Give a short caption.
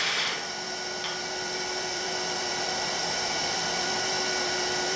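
Wood lathe running with a steady hum while the point of a skew chisel cuts a small channel into a spinning maple cane blank.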